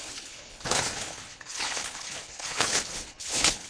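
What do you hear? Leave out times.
Leaves rustling and stems snapping as a person pushes and climbs through dense undergrowth and bamboo. It comes in irregular bursts.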